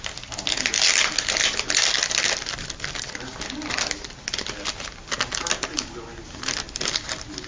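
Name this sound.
packaging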